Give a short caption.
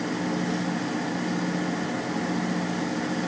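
A truck's engine idling, heard from inside the cab: a steady drone with a slow, even pulse.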